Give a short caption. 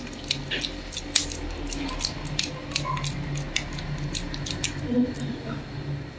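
Wet, sticky squelching of raw bakso meatball paste being squeezed up through a fist, with many small sharp clicks as a metal spoon scoops the balls off the hand into the pot. Under it runs a low steady hum.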